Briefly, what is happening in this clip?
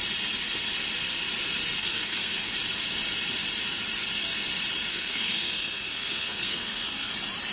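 Steam hissing steadily from vents on top of the boiler of Dixiana, a Shay geared steam locomotive standing in steam.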